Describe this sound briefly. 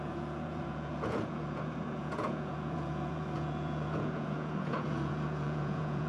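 JCB 140 tracked excavator's Cummins diesel engine running steadily under working load while it digs.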